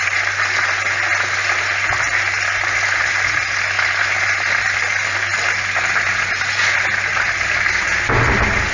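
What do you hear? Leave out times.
Chicken frying in a pan of oil, a steady sizzle with fine crackling.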